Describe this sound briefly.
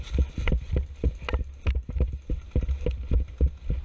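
Running footsteps over dry leaf litter and onto gravel.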